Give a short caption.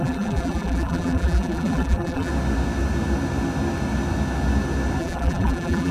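Steady machine hum with a low rumble and a few faint steady tones.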